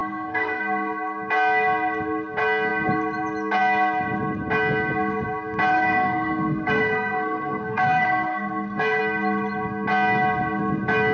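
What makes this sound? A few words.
church bell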